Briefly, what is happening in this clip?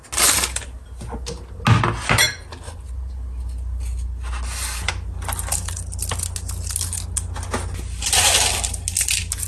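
Crinkling and tearing of snack packets, with dry toppings rattling and dropping into a wooden salad bowl in a series of rustles and clicks.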